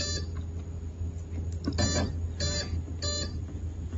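A Spektrum Avian brushless ESC beeping through its motor as it restarts after its settings are saved. A short run of tones comes at the start, then three evenly spaced beeps about 0.6 s apart, all faint.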